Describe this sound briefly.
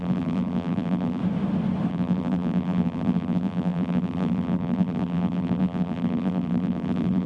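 Steady, loud rush of the air blower and flame of a blown-air, drip-style waste-oil burner firing into a 60-litre steel drum furnace, with a faint steady tone above it. The fire is catching and building on its first feed of oil.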